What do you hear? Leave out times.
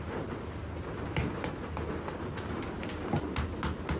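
Sharp wooden knocks of a baton striking the spine of a fixed-blade knife, batoning damp firewood into kindling.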